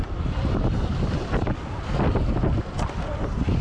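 Heavy wind buffeting on the rider's onboard microphone while racing a stock Sur Ron X electric dirt bike over the dirt track, with a dense low rumble and a few knocks from the bike. A sharp click about three seconds in.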